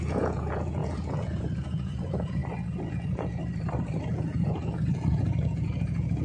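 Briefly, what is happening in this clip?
Motorcycle engine and road noise heard from the saddle while riding, a steady low rumble.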